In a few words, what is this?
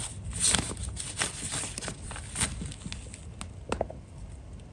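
packaging rustle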